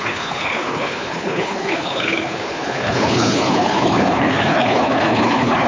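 Steady rushing and rumbling of the ride's boat channel in the dark show building, which grows louder about two and a half seconds in as the boat nears the storm scene, with faint voices in the first half.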